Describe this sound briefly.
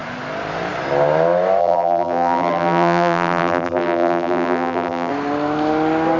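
Sports car accelerating hard away.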